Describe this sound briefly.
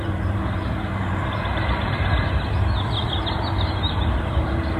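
Diesel engine of a Timbco tracked machine heard from far off, running steadily with a low drone as it works, its hum weakening briefly now and then.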